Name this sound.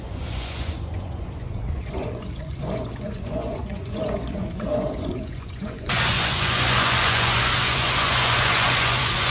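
pressure washer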